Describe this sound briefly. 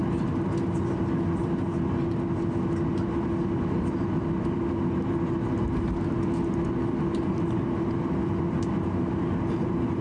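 Cabin noise inside a Boeing 737-800 taxiing: its CFM56-7B jet engines running at low taxi power, a steady drone with one steady humming tone through it.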